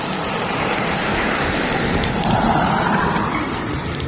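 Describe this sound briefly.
A road vehicle passing by.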